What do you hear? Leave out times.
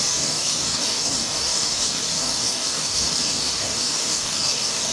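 Steady, high-pitched hiss of steam in a steamship's engine room, around its triple-expansion steam engine, with no break or change.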